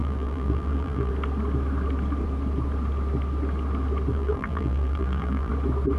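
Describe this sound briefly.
Underwater ambience on a coral reef: a steady low hum with a thin steady tone above it, and scattered sharp clicks and pops throughout.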